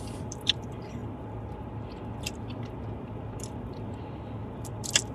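A person biting and chewing a sauced fried chicken wing, with scattered short wet mouth clicks and smacks.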